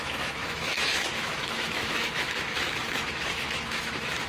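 Rustling and crinkling as baby clothes are handled and unpacked, with a louder crinkle about a second in.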